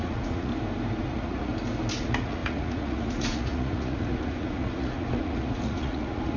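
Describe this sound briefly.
Raw chicken pieces being laid by hand into a stainless steel pot, with a few sharp clicks and knocks against the metal, over a steady kitchen hum and hiss.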